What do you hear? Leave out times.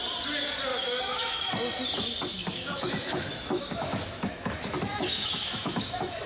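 Basketball being dribbled on a hardwood gym floor during live play, with repeated bounces and footfalls under steady echoing voices of players and spectators.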